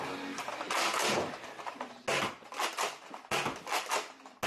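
Nerf foam-dart blasters being primed and fired: a quick, uneven series of about ten sharp clacks and thumps.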